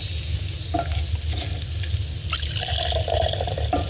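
Blended green drink being poured through a sieve into a glass, the liquid trickling and dripping, with a couple of light clicks.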